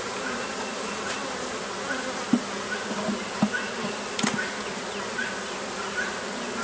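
A steady hum of many honeybees buzzing around an open hive. A few light knocks come about two and a half to four and a half seconds in as wooden hive frames are handled.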